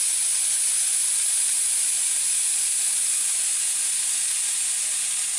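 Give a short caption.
Steady, fairly loud hiss like compressed air escaping, typical of a locomotive's air system venting.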